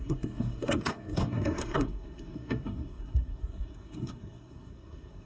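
1979 Ford F-250 pickup door being opened: the outside handle is pulled and the latch releases with a quick run of metallic clicks and a clunk about a second in, followed by a few lighter knocks as the door swings open.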